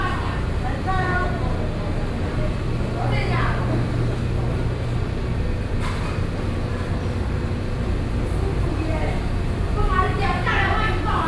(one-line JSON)
{"title": "瑞芳區龍潭里, New Taipei City - In the Market", "date": "2012-06-05 17:50:00", "description": "In the Market, Binaural recordings, Sony PCM D50", "latitude": "25.11", "longitude": "121.81", "altitude": "63", "timezone": "Asia/Taipei"}